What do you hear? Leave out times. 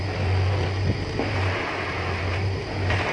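Electric polishing motor running with its buffing wheel pressed against an aluminium motorcycle front wheel hub: a steady whirring, rubbing noise over a motor hum, shifting in tone now and then as the hub is moved against the wheel.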